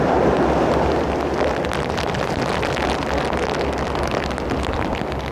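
Steady rain, with individual drops ticking sharply and irregularly close by, more of them from about one and a half seconds in.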